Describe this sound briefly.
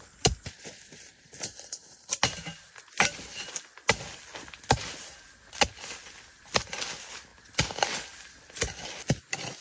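Metal hoe chopping into soil around cassava roots.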